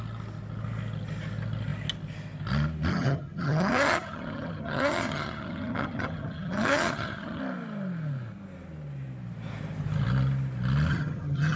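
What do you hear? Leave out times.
BMW E92 M3's V8 revved hard in a series of short blips, the pitch rising and falling with each one. Later comes a long climb in revs as the car takes off.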